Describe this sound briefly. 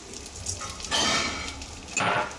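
Split mung dal frying in a little oil in an aluminium kadai, a faint sizzle under it. Three metallic knocks and scrapes of a spatula against the pan.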